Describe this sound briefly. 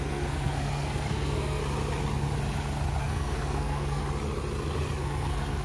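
Helicopter hovering low overhead: loud, steady rotor and turbine noise with a fast low rotor chop.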